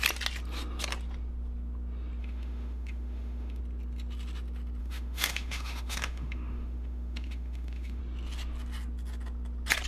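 Brass bore brush scraping through the chambers of a Heritage Rough Rider .22 LR revolver cylinder, scouring out carbon build-up. It comes in three short bursts of scraping strokes about five seconds apart, over a steady low hum.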